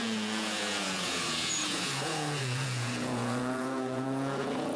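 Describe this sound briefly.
Group A race car's engine revving hard, its pitch climbing and falling again and again as the driver shifts and lifts through the cone chicanes.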